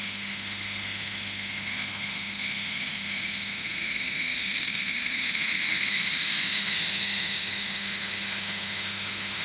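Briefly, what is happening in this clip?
Märklin H0 model trains running on metal M-track: a steady rolling hiss and rattle of wheels on the rails over an even electric hum.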